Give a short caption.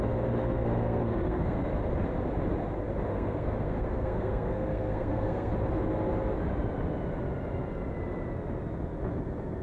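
Scooter engine running while riding, with road noise.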